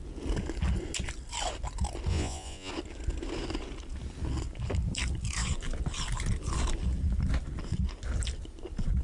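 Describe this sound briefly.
Close-miked chewing of humidifier freezer frost, a powdery ice, with many irregular crisp crunches throughout.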